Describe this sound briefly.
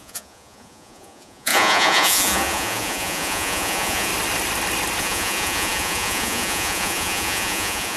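Two short clicks.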